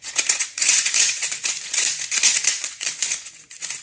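A UV-coated magnetic 3x3 speedcube being turned quickly by hand: a rapid, uneven run of light plastic clicks and clacks, with a short pause a little before the end.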